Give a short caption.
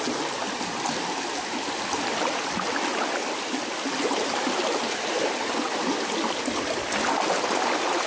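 Shallow, fast rocky stream rushing and splashing steadily over stones.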